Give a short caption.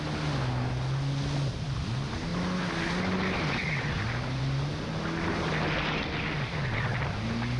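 Jet ski engine running hard at speed.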